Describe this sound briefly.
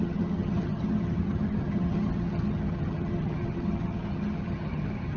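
Scania OmniCity single-decker bus heard from inside the passenger saloon: a steady low diesel engine drone over road noise.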